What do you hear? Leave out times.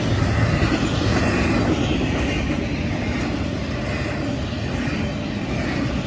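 Norfolk Southern intermodal freight train rolling past, its wheels rumbling and clacking over the rails.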